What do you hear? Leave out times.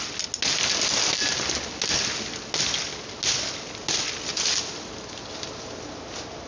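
A 10-inch Gurkha kukri chopping thin (about 1 cm) bamboo stems.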